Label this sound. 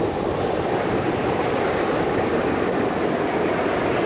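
ocean waves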